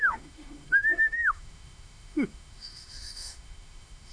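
A person whistling to a puppy: two held notes, each dropping away at its end, then a quick falling whistle about two seconds in. A faint, high-pitched chirping comes and goes in the second half.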